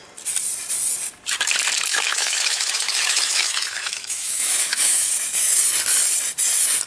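DuraCoat aerosol spray can spraying coating: a brief burst, then one long spray from about one and a half seconds in that cuts off just before the end, a steady hiss with a crackle through it. The can is sputtering, which the painters put down to a nozzle issue.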